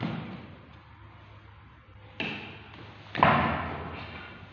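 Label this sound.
bang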